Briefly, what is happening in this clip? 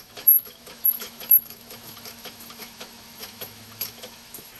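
Hydraulic floor jack being pumped by its long handle to lift a car.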